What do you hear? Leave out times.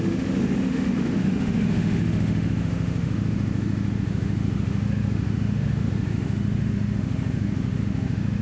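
Ducati Panigale V4 Speciale's V4 engine idling steadily.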